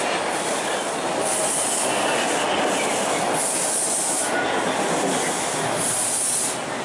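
TTC T-1 subway train running along open track, a steady rolling rumble of wheels on rail. A high hiss swells and fades about every two seconds, and the sound eases slightly near the end.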